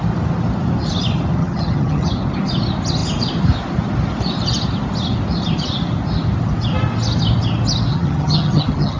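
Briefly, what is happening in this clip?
Many small birds chirping in quick, overlapping short calls, over a steady low rumble.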